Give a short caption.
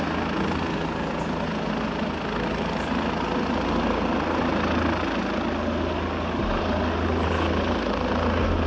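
Helicopter running close by: a steady, loud whir of rotor and turbine with a strong low throb underneath.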